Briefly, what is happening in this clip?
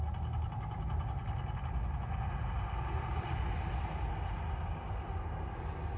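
Mirage volcano show erupting.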